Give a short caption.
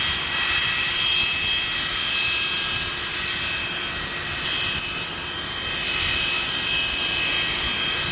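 Jet noise from a Boeing 727's three low-bypass engines climbing out: a deep, heavy rumble.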